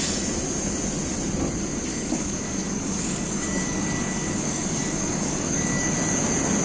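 Steady hiss and low hum of an 81-760 metro train standing at a station platform with its doors open, growing slightly louder near the end. A single light knock comes about two seconds in.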